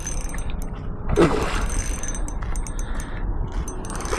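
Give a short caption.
Fishing reel being cranked against a hooked bass, its gears giving runs of fine mechanical clicking.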